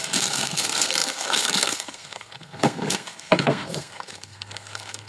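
Rustling and crinkling of soft doll stuffing being pulled and handled close to the microphone, dense for about two seconds, then a few sharp taps near the middle and fainter rustling.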